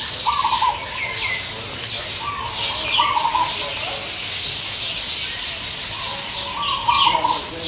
Birds chirping in The North
Birds chirping in the afternoon on the Northside of Moris.
Africa, Birds, Field-recording, Nature